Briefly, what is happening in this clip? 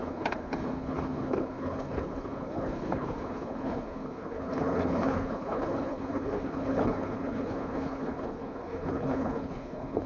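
Off-road 4x4 crawling slowly up a rutted dirt trail, its engine running at low, steady revs, with a few light knocks and creaks from the tyres and chassis working over the ground.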